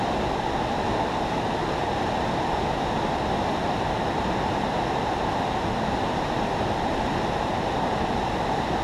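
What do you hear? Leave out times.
Water rushing through a river spillway: a steady, even rush with no change.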